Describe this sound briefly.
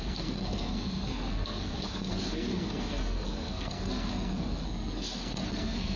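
Automatic cartoning machine running: a steady mechanical clatter and hum.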